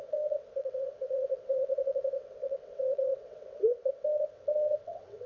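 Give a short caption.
Morse code (CW) signals on the 30-metre band received through an Elecraft K1 transceiver: on-off keyed tones from several stations, sliding up and down in pitch as the tuning knob is turned across them.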